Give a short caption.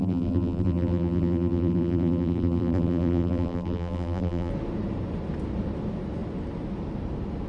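Corsa exhaust on a 2010 Camaro's 3.6-litre V6, heard from inside the car while driving, over steady road noise.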